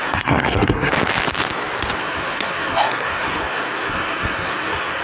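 A quick run of sharp cracks and pops in the first two seconds, then a few scattered cracks, over a steady hiss.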